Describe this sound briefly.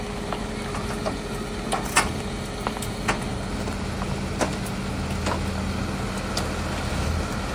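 Pininfarina Battista electric hypercar creeping up a metal loading ramp into a transporter truck. A steady low hum runs throughout.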